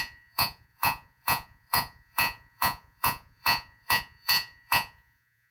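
Eleven even hammer blows on a copper cup held over a steel stake, about two a second, each with a short bright metallic ring.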